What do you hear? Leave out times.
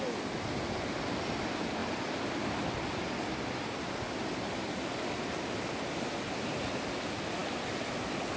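Floodwater of a swollen river rushing and churning in turbulent whitewater: a steady, unbroken roar of water.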